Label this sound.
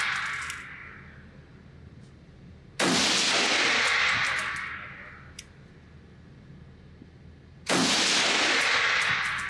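rifle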